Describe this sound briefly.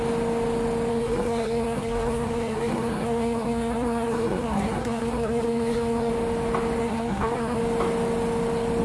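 Large crawler crane's diesel engine running steadily while hoisting a heavy load: a constant droning hum with a steady pitched tone in it.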